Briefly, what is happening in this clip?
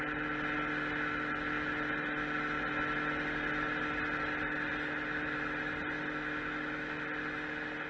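Outboard motor pushing a small boat along at a steady, even speed.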